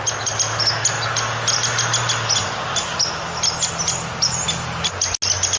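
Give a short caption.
Small birds chirping in quick, high, short notes.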